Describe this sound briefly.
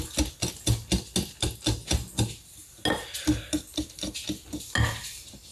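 Whisk stirring cake batter in a ceramic mixing bowl.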